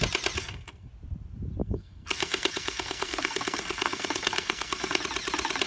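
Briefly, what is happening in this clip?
Splat'R'Ball SRB375M electric gel blaster firing water beads on full auto: a fast rattling buzz of its motor and gearbox.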